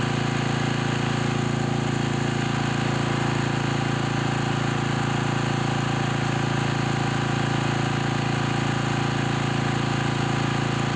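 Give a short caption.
Small Kubota portable generator's engine running steadily at a constant speed, an even engine drone that does not change.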